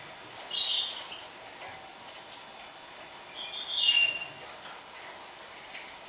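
Caged mule, a hybrid finch, giving two short high chirping calls, one about half a second in and another about three and a half seconds in.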